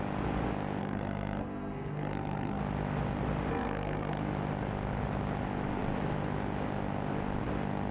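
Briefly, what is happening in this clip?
Audio carried on an FPV racing quadcopter's video feed: a steady electrical buzz of several fixed tones over hiss while the quad sits on the ground.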